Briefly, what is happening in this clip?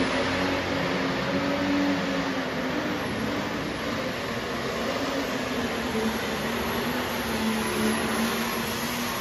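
Pulling-tractor engine running near full throttle under load as it drags a weight-transfer sled, its pitch wavering, with a high whistle above it that rises as the run begins.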